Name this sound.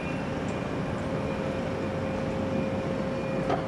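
vehicle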